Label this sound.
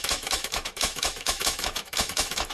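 typewriter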